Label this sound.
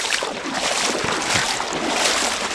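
water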